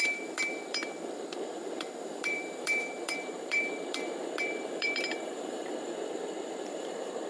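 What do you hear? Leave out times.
Hand-hammer blows on steel cable on an anvil, forge-welding cable Damascus.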